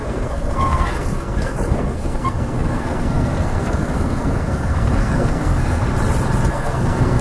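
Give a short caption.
TVS Apache RTR 160's single-cylinder engine running steadily at low speed while riding over a rough, broken stone-slab dirt track, mixed with a constant road rumble.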